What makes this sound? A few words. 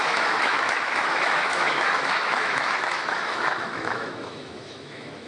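applause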